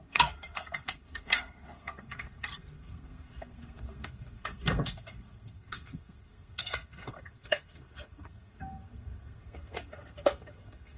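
Irregular clicks, taps and light clatter of hand tools against the plastic and metal housing of an LG top-load washer clutch assembly being taken apart, with a heavier knock about five seconds in.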